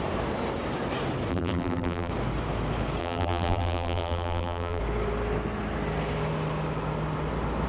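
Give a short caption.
Heavy diesel trucks passing close by in road traffic, their engines running with a steady low drone.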